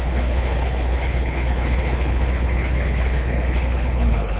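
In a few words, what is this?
engine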